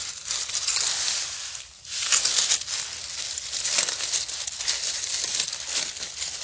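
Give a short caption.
Dry fallen leaves and twigs rustling and crackling as a hand moves through the leaf litter around a mushroom.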